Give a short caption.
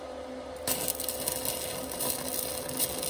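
Electric arc of a small 120 A inverter stick welder crackling and sizzling in three runs of welding.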